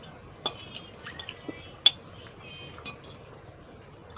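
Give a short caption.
Metal fork clinking and scraping against a plate while twirling spaghetti: a handful of sharp clinks with a brief ring.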